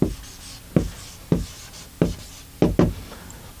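Marker writing on a whiteboard: about six short, separate strokes, then the pen stops about three seconds in.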